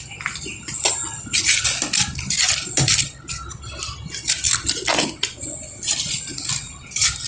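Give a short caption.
Hand tool digging in soil around ube tubers: irregular scrapes and knocks.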